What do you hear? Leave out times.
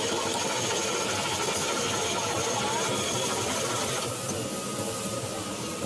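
A fishing boat's engine running under a dense, steady splashing hiss from a mass of small fish thrashing in the hauled net as they are scooped aboard.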